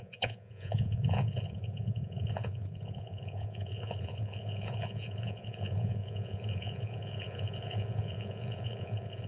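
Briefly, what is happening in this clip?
Wind and road rumble picked up by a camera mounted on the handlebars of a moving fixed-gear track bike, with frequent small knocks and rattles.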